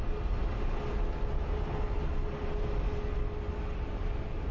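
Boeing 737 MAX-8's CFM LEAP-1B jet engines running at taxi power: a steady low rumble with a steady engine whine above it, wind buffeting the microphone.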